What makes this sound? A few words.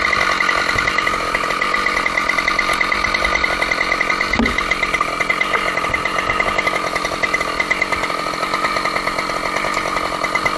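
chainsaw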